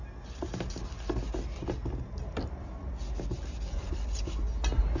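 A large knife scoring the skin and flesh of a whole cá tra (sutchi catfish): short, irregular rasping cuts, over a steady low rumble.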